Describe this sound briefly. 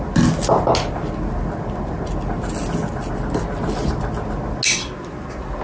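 Scissors snipping flower stems.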